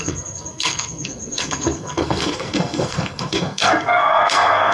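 Sharp clicks and knocks of a Yunteng video tripod's plastic and metal leg clamps and joints being handled. About four seconds in, a rooster crows for about a second and a half, its call falling at the end.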